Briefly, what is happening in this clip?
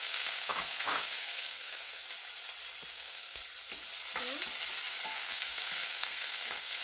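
Onions sizzling steadily in hot oil in a stainless steel pan, stirred with a wooden spoon that knocks and scrapes against the pan now and then.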